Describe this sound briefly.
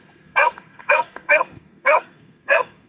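Border collie barking in excitement.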